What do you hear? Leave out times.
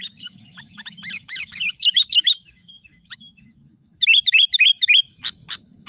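Sooty-headed bulbul (kutilang) singing.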